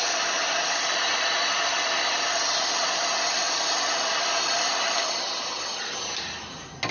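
Electric heat gun blowing hot air steadily with a fan hum, shrinking heat-shrink tubing over a capacitor. Near the end the airflow dies away, with a few sharp clicks.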